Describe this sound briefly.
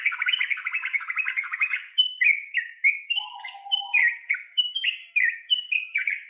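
Yellow-vented bulbul (trucukan) singing: phrases of quick bubbly chirping notes, broken by short pauses.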